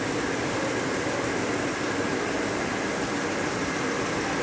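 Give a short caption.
High-speed needle looms running: a loud, steady, dense mechanical din with a faint steady whine high above it.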